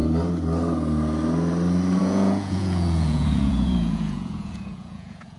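Subaru WRX's turbocharged flat-four accelerating hard past, its exhaust note rising in pitch, dropping at a gear change about two and a half seconds in, rising again, then fading as the car drives away.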